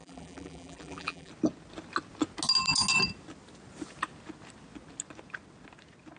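A spoon and chopsticks set down into an empty ceramic bowl: a few light knocks, then a quick cluster of clinks with the bowl ringing about two and a half seconds in, followed by a few faint taps.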